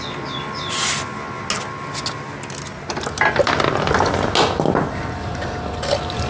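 Metal tools clinking and knocking, as in workshop work on a motorcycle engine, with a quick run of clanks in the second half and the loudest strikes about two-thirds of the way through, over a faint steady hum.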